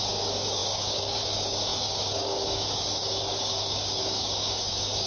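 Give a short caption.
A steady, high-pitched chorus of insects, likely crickets, buzzing without a break, over a low steady hum.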